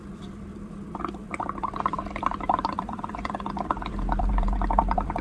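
Blowing through a paper straw into a cup of paint and bubble solution: the liquid bubbles and gurgles in a quick run of small pops, starting about a second in and growing louder as the foam rises over the rim, a sign the mix is now thin enough to bubble. A steady low hum sits underneath.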